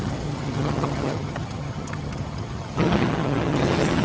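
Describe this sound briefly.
Storm weather: steady rain and wind with a low rumble.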